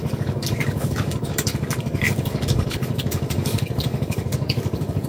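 Scattered small clicks and crackles of boiled shrimp being picked through and peeled by hand in a wicker basket, over a steady low hum.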